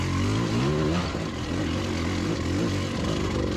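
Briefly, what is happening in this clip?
1995 KTM 300 two-stroke dirt bike engine revving up and down, its pitch rising and falling several times, as the rider slips the clutch to work the bike through a wet, slick rut.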